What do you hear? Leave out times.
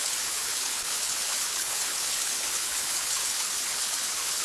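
Steady rain, an even, unchanging hiss with no thunder or other events standing out.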